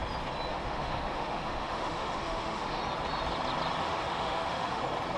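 Diesel engine of a Mercedes-Benz heavy-haulage tractor unit running steadily as it pulls a loaded low-loader at walking pace, growing slightly louder as it comes closer.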